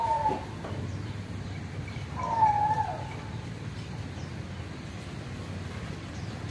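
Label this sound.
animal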